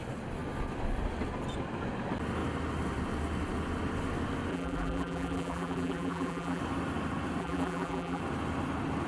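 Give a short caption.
Diesel engines of heavy earthmoving machinery, a dump truck and bulldozer at work, running steadily under load, with scattered short knocks and clanks.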